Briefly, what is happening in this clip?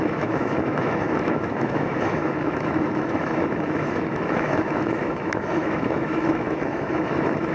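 Steady rolling noise of a road bike heard through its bike-mounted camera: tyre and road rumble on tarmac mixed with wind rush.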